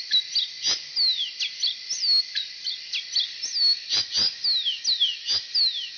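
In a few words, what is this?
songbird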